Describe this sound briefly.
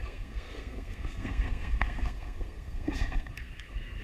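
Wind buffeting the microphone as a steady low rumble, with choppy waves slapping and splashing against a jet ski's hull in irregular sharp hits.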